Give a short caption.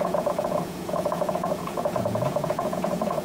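Polished mineral sphere chattering against the base of an upturned cut-crystal glass: a faint, rapid rattle in uneven bursts, each carrying a ringing note, which the owner takes for sympathetic vibration between orb and crystal. A faint steady hum lies underneath.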